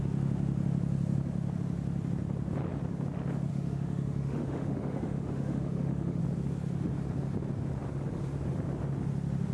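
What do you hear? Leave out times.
Steady low drone of a boat's engine under way, with wind buffeting the microphone and water rushing.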